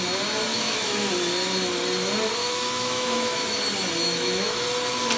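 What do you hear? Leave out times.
Upright bagless vacuum cleaner running steadily on shag carpet, its motor note rising and falling with each push and pull.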